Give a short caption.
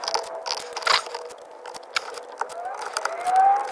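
Blue painter's tape being peeled off a steering wheel's airbag cover.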